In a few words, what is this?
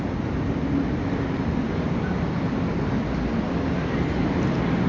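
car engine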